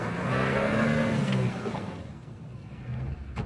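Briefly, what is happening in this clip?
Suzuki Jimny's engine revving harder as it drives through a muddy puddle.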